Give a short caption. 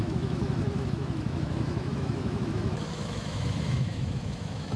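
A small engine running steadily over a rushing noise.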